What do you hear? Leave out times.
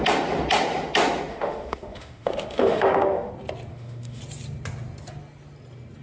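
Hammer tapping on a decorative panel bedded on sand, in several bursts of quick sharp strikes with pauses between.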